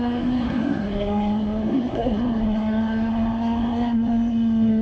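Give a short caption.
Rally car engine heard from inside the cabin, driven hard on a stage: the revs climb and drop again and again as the driver accelerates, shifts and brakes.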